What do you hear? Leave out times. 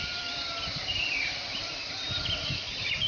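Outdoor ambience of many small birds chirping over a steady high-pitched insect drone, with a few low bumps and clicks.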